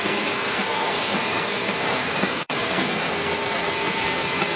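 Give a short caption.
Miller TP 104 sheetfed offset printing press running with a steady mechanical whir and hum.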